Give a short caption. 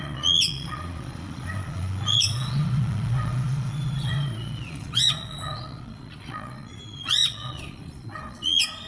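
Caged Oriental magpie-robin (kacer) singing.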